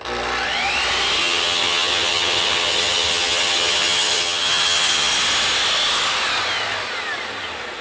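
Sliding miter saw crosscutting a wooden desk apron to length: the motor spins up with a rising whine, runs steady through the cut, then is switched off and winds down slowly.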